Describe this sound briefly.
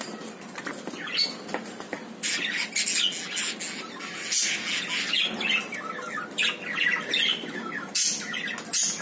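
Cockatiels bathing in a shallow tub of water: splashing and wing-flapping with short squawks.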